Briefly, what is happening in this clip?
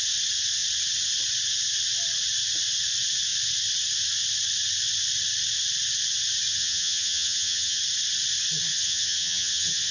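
Steady chorus of insects, an unbroken high-pitched chirring that doesn't change.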